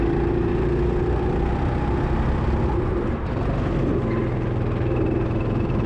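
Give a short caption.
Go-kart engine running at racing speed, heard onboard from the kart itself, its pitch rising and falling as the throttle is worked through corners and straights.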